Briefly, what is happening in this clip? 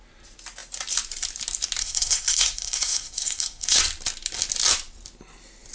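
A sealed AFL Footy Stars trading card pack being torn open by hand: the plastic wrapper crinkles.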